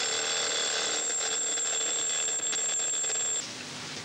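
Alarm clock going off, ringing steadily for about three and a half seconds and then cutting off suddenly.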